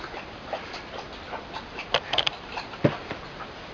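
A dog lapping water from its bowl: a quick run of small repeating ticks. A few sharper clicks come about two seconds in, and a single thump about a second later.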